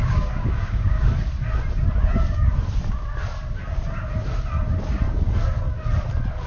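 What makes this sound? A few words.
beagle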